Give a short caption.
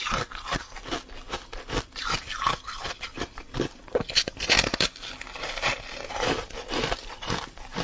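Refrozen foam ice being bitten and chewed close to the microphone: a dense, continuous run of crisp crunches and crackles as the frozen foam breaks between the teeth.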